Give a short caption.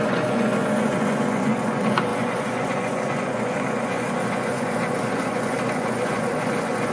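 Small metal lathe running steadily with a steady hum while a thread-cutting pass is taken.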